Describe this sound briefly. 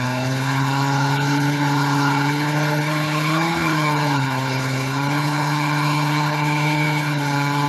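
Stihl 660 two-stroke chainsaw running at full throttle while ripping a log lengthwise on a chainsaw mill.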